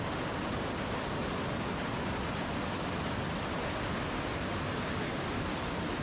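Fast mountain river rushing over boulders in white-water rapids: a loud, steady, unbroken rush of water.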